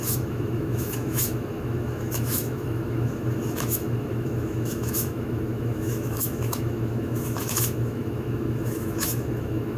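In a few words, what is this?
playing cards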